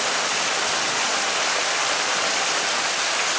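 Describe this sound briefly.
Heavy rain pouring steadily, a dense hiss of drops striking the yard and nearby surfaces.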